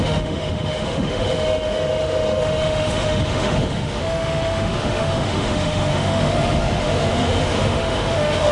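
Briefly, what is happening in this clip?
Heavy haulage truck's diesel engine running at low speed while pulling an oversize load on multi-axle trailers, a steady rumble with a steady high whine over it.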